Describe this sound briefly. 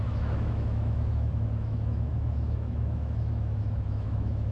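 Jeep Cherokee Sport driving slowly, heard from inside the cabin: a steady low engine and road rumble.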